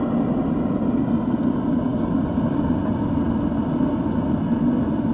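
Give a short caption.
Handheld gas torch burning steadily, its flame blown into a small wood stove's firebox to light the wood.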